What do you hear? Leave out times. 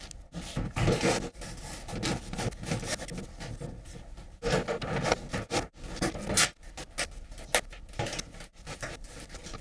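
Hands working high-temperature insulation into place around the heat exchanger: irregular rubbing, scraping and rustling with a few sharp knocks.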